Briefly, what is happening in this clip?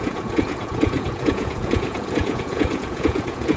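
10-horsepower farm engine running steadily, with an even, regular beat.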